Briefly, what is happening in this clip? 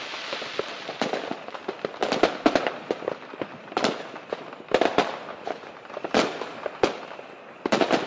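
Fireworks going off: a steady run of sharp bangs and crackling.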